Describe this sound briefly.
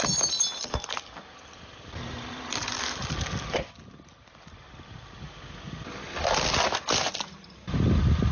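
Car tyre rolling over objects laid on asphalt and crushing them: a series of separate crunches, cracks and crackles.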